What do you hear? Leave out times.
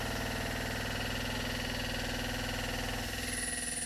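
A CNC mill's large cutter takes a heavy cut into round bar stock, making a loud, steady drone with a deep hum. The chip load per tooth is heavy enough that the spindle might stall.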